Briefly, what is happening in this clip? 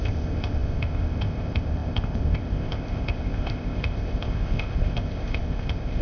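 Steady low rumble of a four-wheel-drive vehicle's engine and tyres on a slushy, snow-covered road, heard from inside the cabin.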